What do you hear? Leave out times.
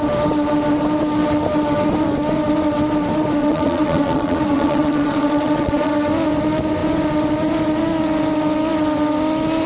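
Quadcopter drone's propellers and motors buzzing steadily in flight, heard close up from a camera slung under the drone. The hum holds one pitch with only slight wavering.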